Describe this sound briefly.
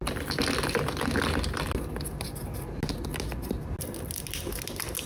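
Plastic surprise-egg capsules and toy balls being opened by hand: sharp clicks and snaps of the plastic halves.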